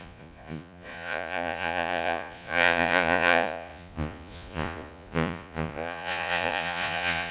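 Sharp steel chisel scraping old paint off a hardwood door jamb in several strokes, the longest near the end, with a few short sharp taps in the middle.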